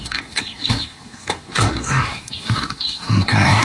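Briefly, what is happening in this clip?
Rubber engine hose being pushed and worked back onto its fitting by hand: scattered clicks, knocks and rubbing of rubber and plastic parts.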